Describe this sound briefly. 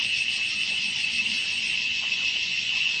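Steady, high-pitched insect chorus, a continuous rapid trill.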